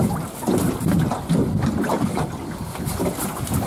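Wind buffeting the microphone, with choppy water sounds around a small boat.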